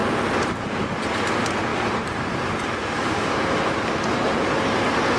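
Steady dockside machinery noise, with a few faint clicks about a second in.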